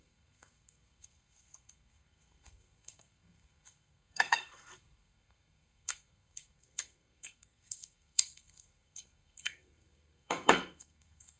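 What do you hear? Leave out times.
Glossy slime being squeezed, stretched and folded by hand, making sticky wet clicks and pops at irregular intervals.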